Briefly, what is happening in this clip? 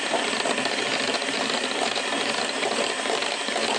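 Electric hand mixer running at low speed, its wire beaters whirring through cake batter in a glass bowl with a dense, steady rattle.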